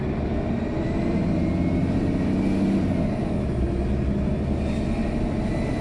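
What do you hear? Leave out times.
Mercedes-Benz Citaro O530G articulated bus's OM457hLA six-cylinder diesel pulling hard under acceleration, heard from inside the passenger cabin.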